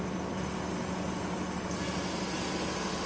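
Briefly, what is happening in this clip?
Detroit Diesel two-stroke engine running at a steady speed, powering a circular sawmill whose big blade spins free between cuts.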